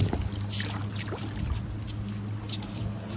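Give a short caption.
Lake water sloshing against the dock under a steady low hum.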